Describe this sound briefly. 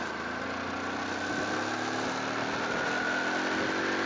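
Motorcycle engine accelerating.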